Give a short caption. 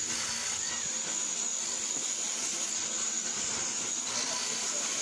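Bench grinder running steadily as a lathe tool bit is held against the grinding wheel, giving a continuous high hiss of metal being ground.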